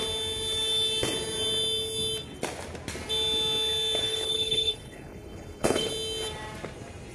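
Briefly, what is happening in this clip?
A horn sounding three long blasts on one steady note.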